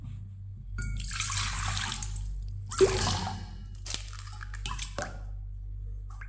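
Water poured into a stainless-steel mixing bowl for about two seconds. An egg is then cracked and dropped in: a loud sharp crack, then a few short taps against the metal.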